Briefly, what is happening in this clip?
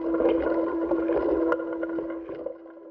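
Steady hum with one constant tone, with frequent clicks, knocks and rubbing noise over it: the sound track of helmet-camera footage from a spacewalk.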